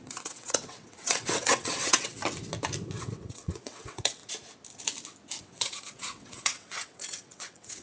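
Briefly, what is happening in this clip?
Scissors cutting through corrugated cardboard: a long series of short snips and crunches as the blades work along a curved line.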